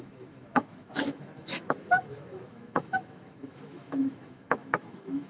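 A stylus tapping and clicking on an interactive display's screen while writing, in short, sharp, irregular taps, with brief faint room noises between them.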